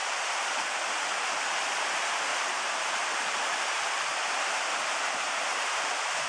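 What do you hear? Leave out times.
Mountain stream rapids: white water rushing over rocks with a loud, steady rush.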